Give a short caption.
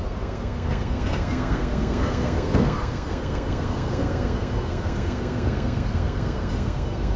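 Circle Line MRT train standing at an underground platform with its doors open: a steady low rumble of the train and station machinery.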